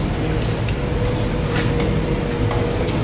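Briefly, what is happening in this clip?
Hands kneading soft yeast dough on a stone worktop: quiet squishing with a few light pats as the dough is pushed with the heel of the palm and folded back, over steady background noise.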